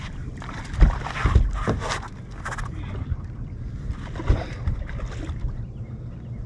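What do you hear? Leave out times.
A hooked bass splashing at the surface beside a fishing boat as it is landed, in bursts.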